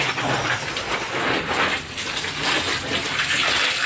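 Water spraying from a garden hose's spray nozzle onto potted plants and wet concrete: an uneven splashing hiss.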